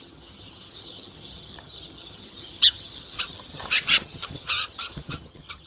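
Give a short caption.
Sharp, short bird call notes from small songbirds feeding on snow.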